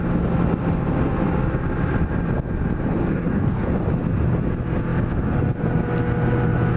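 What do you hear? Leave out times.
Kawasaki Z1000's inline-four engine cruising steadily at highway speed, its exhaust running on the pre-muffler box alone with the tail tips removed, under steady wind noise.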